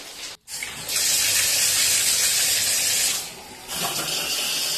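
Shower running: a steady spray of water, dropping away briefly about half a second in and again around three and a half seconds in.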